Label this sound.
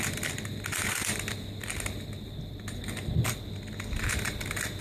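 Rubik's cube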